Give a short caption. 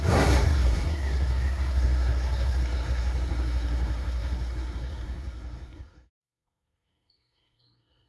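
2016 Suzuki SV650's 645 cc V-twin engine through its stock silencer.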